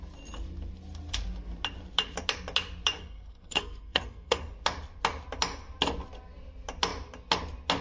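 Hammer striking repeatedly, a run of sharp strikes about two or three a second.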